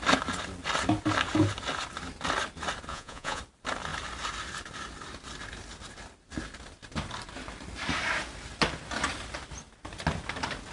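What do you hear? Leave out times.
Thin tissue paper crinkling and rustling as it is handled and wrapped by hand, with a few sharp knocks.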